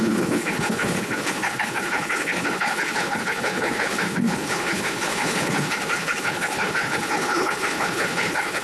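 Small dog panting rapidly, several quick breaths a second, out of breath from running. A brief soft bump about four and a half seconds in.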